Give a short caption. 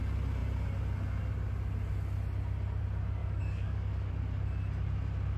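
Steady low engine and road rumble of a vehicle, heard from inside it as it drives.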